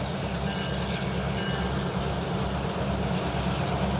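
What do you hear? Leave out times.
Air horn of an EMD GP38-2 diesel locomotive sounding for a grade crossing.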